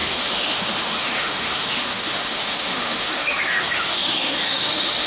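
Steady outdoor background hiss with faint, scattered bird chirps and a short click just after the start.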